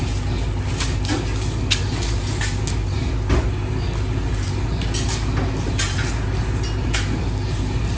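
A steady low machine hum, with a few scattered light knocks over it; the loudest knock comes about three seconds in.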